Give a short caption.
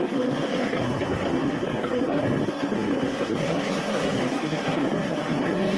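Metal-cutting machine tool slotting internal gear teeth with a reciprocating cutter bar, running with a steady, repetitive mechanical clatter.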